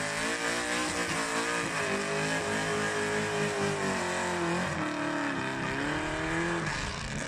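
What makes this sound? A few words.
race car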